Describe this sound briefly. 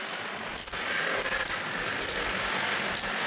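Hand crimping tool clicking in short runs as it crimps a ring terminal onto a welding earth cable, over a steady hiss.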